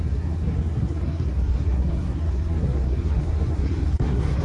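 Steady low rumble of a small passenger boat under way: its engine running with the wake churning behind it, and wind on the microphone.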